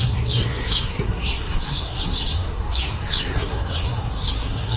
Covid 19 at Le Parc Południowy, est un parc paysager de la ville de Wrocław situé dans le sud de la ville (arrondissement de Krzyki - Quartier de Borek). Il a une grande valeur de composition et de dendrologie.
Parmi les spécimens remarquables du parc on peut citer : le taxodium (Taxodium distichum), le tulipier de Virginie (Liriodendron tulipifera), le noyer blanc d'Amérique (Carya ovata) et une espèce que l'on rencontre rarement en Pologne, le marronnier d'Inde à feuilles digitées (Aesculus hippocastanum Digitata).